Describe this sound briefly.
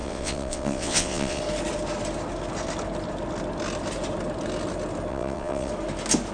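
Leyland O.680 six-cylinder diesel engine of a Leyland Leopard bus running steadily, heard from inside the bus.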